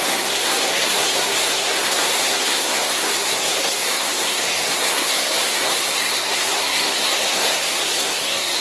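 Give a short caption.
Heavy rain falling onto a paved patio.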